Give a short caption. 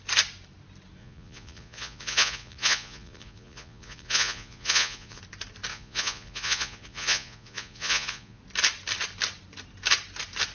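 GAN 13 MagLev 3x3 speed cube being turned fast during a timed solve: rapid clacking of the layers in quick runs of turns, separated by short pauses.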